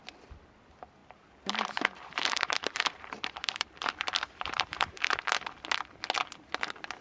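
A plastic pouch of powdered food crinkling as it is kneaded by hand, a dense run of crackles starting about one and a half seconds in.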